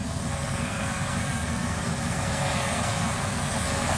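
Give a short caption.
Claas Lexion 7500 Terra-Trac combine harvester running while harvesting barley.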